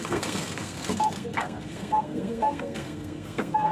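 Supermarket checkout barcode scanner beeping as items are scanned: three short beeps, then a longer beep near the end, over rustling and clatter at the till.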